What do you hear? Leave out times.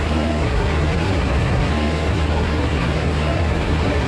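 Piper Super Cub's piston engine and propeller droning steadily in low cruise flight, with a constant rush of airflow over the microphone.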